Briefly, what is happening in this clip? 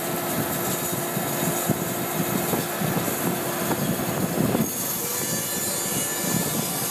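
Electric band sawmill with an 11 kW main motor running its blade through a large log, a continuous loud rasping whine of the band saw cutting wood.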